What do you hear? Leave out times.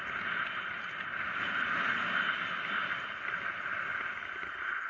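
Steady rushing hiss of wind and tyre noise from a mountain bike coasting fast downhill on asphalt, heard through a bike- or helmet-mounted action camera.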